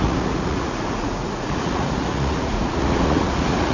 city walls, Novigrad, Croatia - eavesdropping: rain, drops, waves, wind
slowly walking through the doors of city walls; umbrella, drops, rain; heavy wavy and windy situation
September 2012